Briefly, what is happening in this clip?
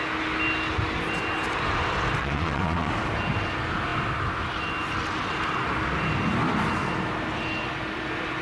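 Claas Jaguar 970 forage harvester, with its MAN V8 engine under load, chopping maize with a steady drone and whine, and a tractor running alongside under the discharge spout.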